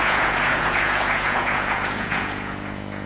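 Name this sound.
applause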